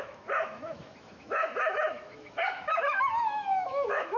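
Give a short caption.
A dog barking in quick runs of high yips, several bursts broken by short pauses.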